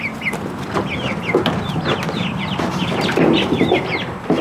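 Young chickens cheeping over and over in a tub: many short, high calls, with a few knocks.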